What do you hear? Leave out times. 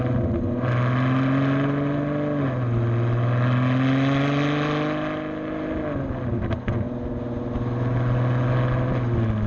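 Ferrari FF's V12 heard through a Tubi Style exhaust while driving, recorded right at the tailpipes. The engine note climbs in pitch under acceleration and drops back sharply at each upshift, several times over.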